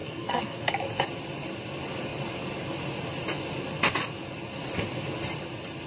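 Utensils clinking and scraping against a bowl as noodles are mixed with sauce: about a dozen scattered sharp clicks, the loudest about three and a half seconds in, over a steady background hiss.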